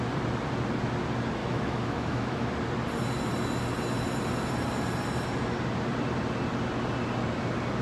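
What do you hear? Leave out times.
JR Kyushu 813 series electric train standing at the platform, its onboard equipment giving a steady hum.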